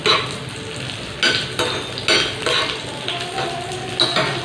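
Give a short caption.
Cashew nuts and raisins frying in about half a teaspoon of ghee in a small pan, sizzling, while a steel spoon stirs them, scraping and tapping on the pan in many short clicks.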